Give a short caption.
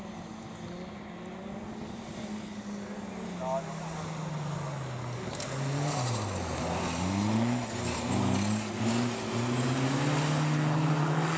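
Autograss racing cars, a special buggy and a saloon, running hard on a dirt oval. Their engines grow louder as they come closer, and the engine pitch drops and climbs several times as they take the bend.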